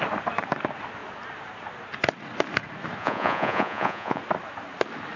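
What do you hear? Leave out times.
Fireworks display going off.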